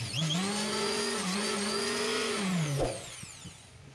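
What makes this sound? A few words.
electric planer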